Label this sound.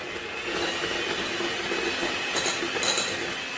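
hand mixer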